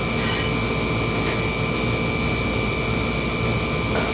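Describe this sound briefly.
A steady electrical hum with a thin, constant high whine.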